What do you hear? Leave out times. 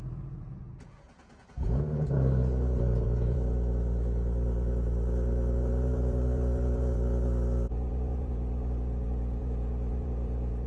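2019 Audi S4's turbocharged V6 on its factory exhaust.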